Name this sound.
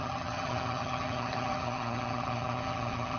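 tractor engine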